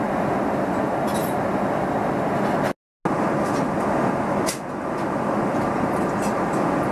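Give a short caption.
Steady in-flight cabin noise of a Boeing 777-300ER airliner, the constant rush of airflow and engines.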